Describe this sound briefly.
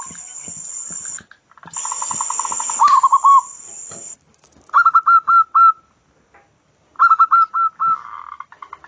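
Several zebra doves (perkutut) cooing and answering one another in fast runs of short, clear notes, at times overlapping at two pitches.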